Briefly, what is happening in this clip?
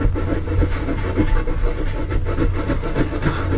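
A Brillo steel-wool pad scrubbing back and forth on the flame-out sensor inside a propane torpedo heater.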